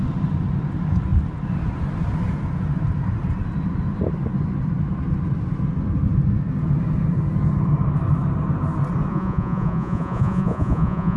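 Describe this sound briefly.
Steady low engine and road rumble of a car heard from inside the cabin, with a few brief knocks.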